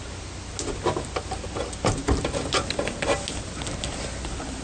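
Scattered light clicks and small knocks of battery leads and connectors being handled and pushed onto the terminals of a UPS's replacement battery pack, mostly in the first three and a half seconds.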